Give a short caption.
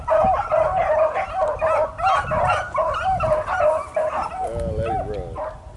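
A pack of beagles baying in full cry, many overlapping bawls and yelps as the hounds run a rabbit's scent trail.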